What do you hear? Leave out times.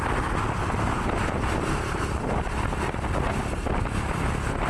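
Wind rushing over the microphone with the steady low rumble of the moving vehicle that carries it.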